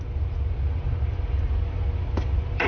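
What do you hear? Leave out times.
Sharp clicks and taps of hard objects being handled close to the microphone.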